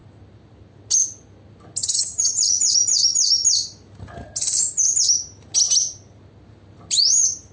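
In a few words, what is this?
songbird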